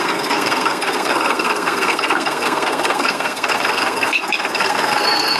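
1936 Leyland Tiger TS7 bus engine running steadily, just after starting first time.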